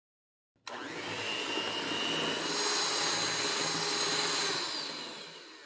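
Electric hand mixer running, its beaters whipping a thick cream cheese and whipped topping mixture, with a steady motor whine. It starts abruptly about a second in and dies away over the last second or so.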